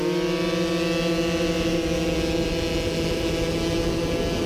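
50cc racing motorcycle engine heard on board, settling into a steady high note at full throttle, with wind and road rumble beneath.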